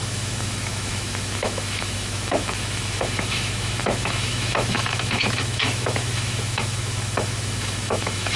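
About a dozen sharp clicks and taps at uneven spacing, bunched together near the middle, over a steady low hum.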